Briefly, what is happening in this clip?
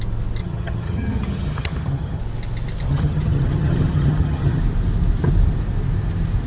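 Car engine and tyre noise on a wet road, heard from inside the cabin as the car drives on: a steady low hum with road hiss.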